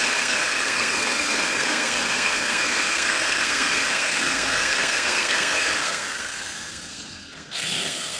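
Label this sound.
electric drill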